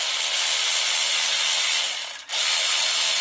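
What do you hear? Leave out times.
Cordless electric ratchet spinning a bolt out. A few light clicks come first.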